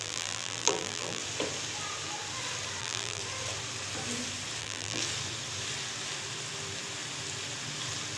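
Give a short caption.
Diced gourd and tomatoes frying in oil in a non-stick pan, a steady soft sizzle, while a wooden spatula stirs them, with a few light knocks of the spatula against the pan.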